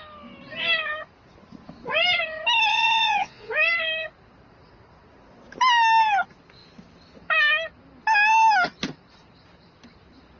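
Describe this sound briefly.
A cat meowing over and over, calling for a mate: drawn-out calls that rise and fall in pitch, with short pauses between them.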